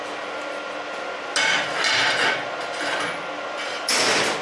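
Steel weld test coupon of 3/8-inch plate knocked and set down on a steel welding table: metal clanks and scrapes, two about a second and a half and two seconds in, and a sharper clank about four seconds in.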